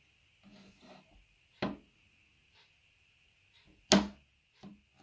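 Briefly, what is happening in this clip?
Handling noises from a metal hand tying machine (tapetool) worked on a wooden table: irregular metal clicks and knocks.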